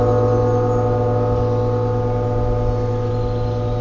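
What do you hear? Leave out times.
Large hanging gong ringing out after being struck, a rich stack of overtones held at steady pitch and fading evenly, with no new strikes.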